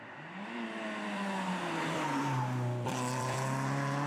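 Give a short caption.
Peugeot 106 rally car's engine revving hard on a tarmac stage, its pitch climbing and falling again and again as it accelerates and changes gear.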